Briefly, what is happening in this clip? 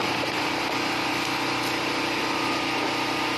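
Plastic packaging and bubble wrap crinkling and parts knocking as a solar wall lamp is unpacked and handled, over a steady background hum.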